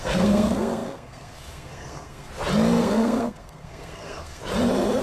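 A person blowing hard on smouldering leaves and sticks in a campfire pit to get the fire to catch: three long, breathy blows about two seconds apart, each with a low hum in the breath.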